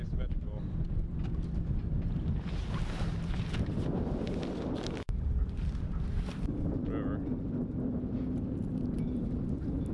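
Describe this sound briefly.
Wind rumbling on the microphone, with faint voices underneath.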